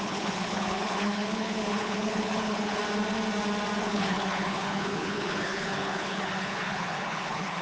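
125cc motocross bike engines running at high revs, one holding a steady high-pitched note while other engines rise and fall in pitch around it.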